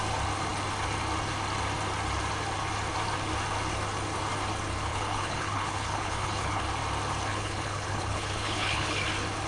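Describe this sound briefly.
Candy GrandÓ GO145 front-loading washing machine in its load-sensing step. The drum motor whines as the drum turns at speed.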